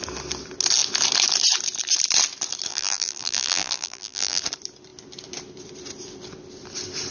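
Foil Pokémon trading-card booster pack wrapper being torn open and crinkled by hand, a run of crackly rustles that is loudest in the first half and grows faint after about five seconds.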